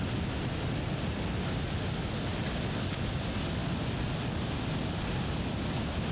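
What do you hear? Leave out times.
Water spilling over a low dam and running through the rapids below it: a loud, steady rush.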